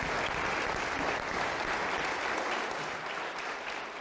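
Audience applause: many hands clapping together, fading toward the end.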